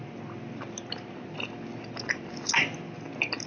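Mouth sounds of biting and chewing a soft, sticky pandan mochi: scattered small clicks, with one sharp louder click about two and a half seconds in and a few more near the end.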